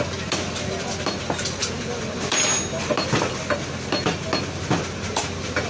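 Butcher's cleaver chopping beef on a wooden block: irregular sharp knocks, roughly one to two a second, coming faster in the second half. A brief rushing scrape sounds about two and a half seconds in.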